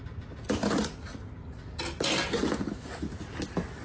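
Cardboard box being opened by hand: a few sharp knocks and scrapes of the lid and flaps about half a second in, then a louder cluster of knocking and rustling cardboard around two seconds in, with a few lighter ticks after.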